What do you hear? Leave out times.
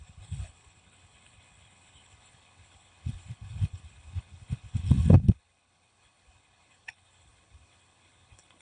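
Microphone buffeting.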